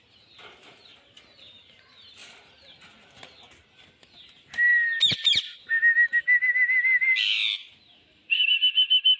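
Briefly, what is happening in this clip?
Caged Indian ringneck parrots calling.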